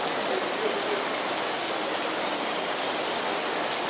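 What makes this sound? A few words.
rain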